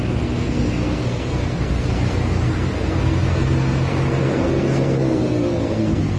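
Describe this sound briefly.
A vehicle engine running steadily at low revs.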